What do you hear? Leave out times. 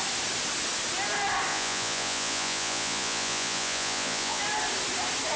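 Heavy rain falling in a steady, loud hiss.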